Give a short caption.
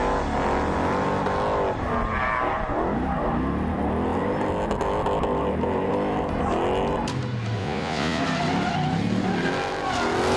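Drift cars' engines revving hard and repeatedly rising and falling in pitch as they slide through corners, with tyres skidding and squealing.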